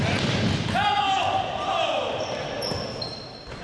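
Basketball dribbled on a hardwood gym floor during a fast break, with players' feet running and a voice calling out about a second in, all echoing in the large gym.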